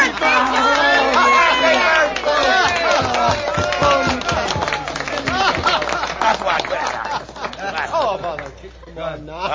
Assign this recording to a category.
Sound effects > Human sounds and actions